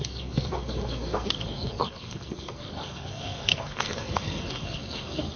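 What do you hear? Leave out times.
Garden ambience: a steady high-pitched hum and rapid high chirping throughout, with scattered sharp clicks and knocks.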